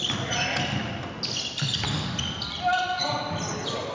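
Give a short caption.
Basketball game in a gymnasium: the ball bouncing on the hardwood court amid sharp short squeaks and players' voices calling out.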